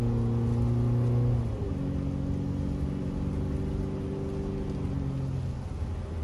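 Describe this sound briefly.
Car engine and road rumble heard from inside the cabin on a wet road.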